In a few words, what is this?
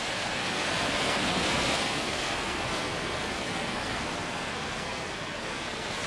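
waves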